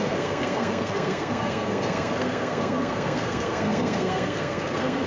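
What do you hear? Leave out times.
Egg-carton inkjet printing machine running, its chain conveyor and mechanism making a steady mechanical clatter with a thin, even whine.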